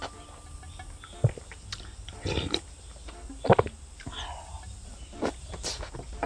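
Close-miked eating sounds: spoonfuls of chilled acorn jelly soup slurped and chewed, with a few sharp clicks. The loudest slurp comes near the middle.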